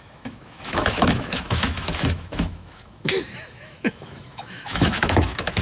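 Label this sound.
dog paws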